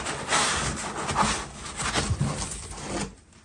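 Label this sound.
packing foam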